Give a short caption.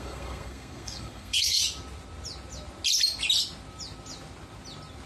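Caged lovebirds calling.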